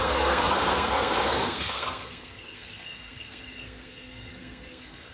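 Automatic welded wire mesh welding machine running: a loud hissing rush for about two seconds, then a quieter steady machine noise.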